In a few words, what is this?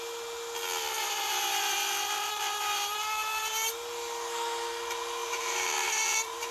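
rotary tool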